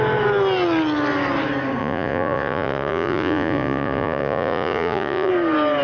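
Racing sportbike engines at speed, their high engine note falling in pitch in several long glides, one after another.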